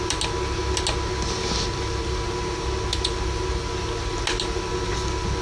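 Computer mouse clicking: about four quick double clicks, spaced a second or more apart, over a faint steady background hum.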